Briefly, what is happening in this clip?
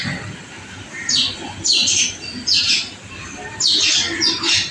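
Small birds chirping repeatedly.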